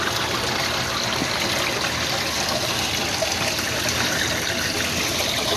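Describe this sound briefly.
Water from a koi pond's small waterfall spilling over the edge and trickling steadily into the pond.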